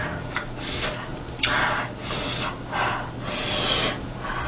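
Short, airy breaths drawn in and blown out through the mouth, about one a second, the hissing breaths of someone eating very spicy food. A small sharp click comes just under one and a half seconds in.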